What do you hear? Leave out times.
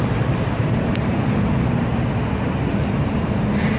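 Steady low mechanical rumble with a faint hum, typical of vehicles or machinery in a workshop.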